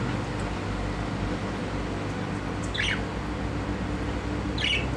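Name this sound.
budgerigar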